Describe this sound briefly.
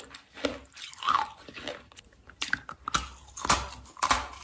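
Close-up mouth sounds of someone eating baked clay rolls.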